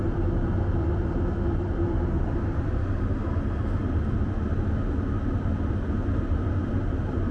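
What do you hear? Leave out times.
Steady low rumble of an Airbus A320's cabin noise from airflow and engines, heard inside the aircraft's lavatory.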